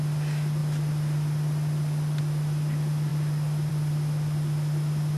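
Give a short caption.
Steady low electrical hum with constant hiss from the recording itself.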